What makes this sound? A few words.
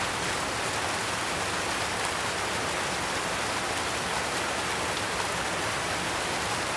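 rain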